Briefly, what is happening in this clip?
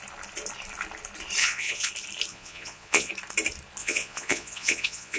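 Battered snakehead fish steaks sizzling and crackling as they shallow-fry in hot oil in a metal kadai, with sharp clicks and scrapes of a metal spatula against the pan as the pieces are turned.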